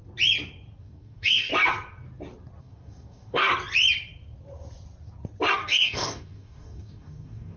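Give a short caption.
A dog barking over and over.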